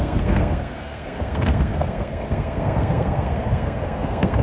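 Wind buffeting the microphone on a boat under way, over the low rumble of the boat running across open water. The buffeting dips briefly about a second in.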